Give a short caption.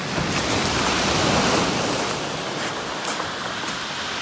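Surf washing up a pebble beach: a steady rush of foaming water with scattered small clicks.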